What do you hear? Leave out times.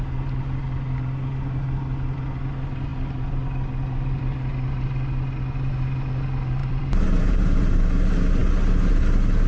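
Speedboat engine running steadily at low speed.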